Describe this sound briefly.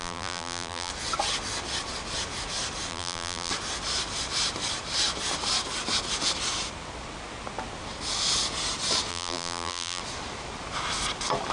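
Dry rubbing and scraping in quick repeated strokes, as a long carbon fishing pole is slid back and handled.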